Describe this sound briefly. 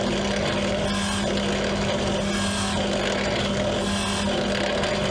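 Pedestal drill press running.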